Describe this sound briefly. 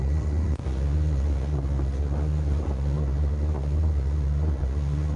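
Fishing boat's engine running steadily at cruising speed, a loud low drone, with wind buffeting the microphone and the rush of the boat's wake.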